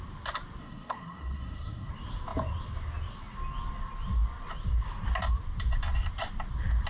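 Scattered sharp metallic clicks and taps from tools and hardware being handled while a case saver is fitted to the ATV's engine case. There are about seven separate clicks, several close together in the second half, over a low, uneven rumble.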